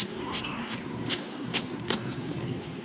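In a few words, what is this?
dog tags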